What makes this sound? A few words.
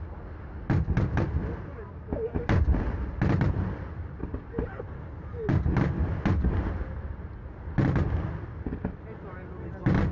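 fireworks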